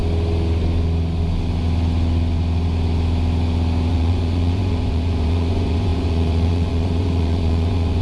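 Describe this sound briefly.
Cessna 172's piston engine and propeller running steadily at climb power, heard from inside the cabin.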